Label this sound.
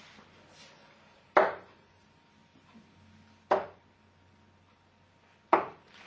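dartboard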